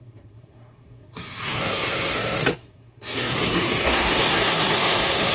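Dewalt cordless drill spinning a bimetal hole saw through the lock-installation guide to bore the handle hole in a door. The drill starts about one and a half seconds in, stops briefly, then starts again and runs steadily, getting a little louder about four seconds in as it keeps cutting.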